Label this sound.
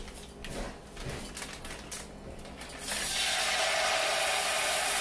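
frying food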